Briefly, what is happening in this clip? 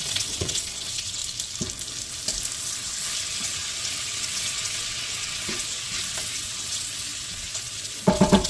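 Melted butter with herbs and seasonings sizzling steadily in a nonstick frying pan, with bacon frying in a small pot beside it. A utensil scrapes and stirs through the pan, and there are two louder knocks of a utensil against the pan.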